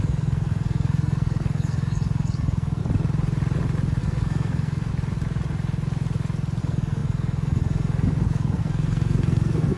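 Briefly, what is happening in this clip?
A motorcycle engine running steadily at low speed, pacing alongside the runners.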